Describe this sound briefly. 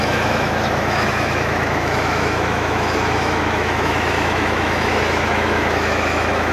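Tractor diesel engine running steadily under load, driving a tubewell pump by a flat belt off its rear tyre, with water gushing from the pump's outlet pipe into the tank.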